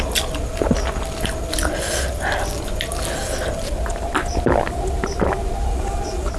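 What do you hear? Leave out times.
Close-miked chewing and wet mouth smacks of a person eating rice with curry by hand.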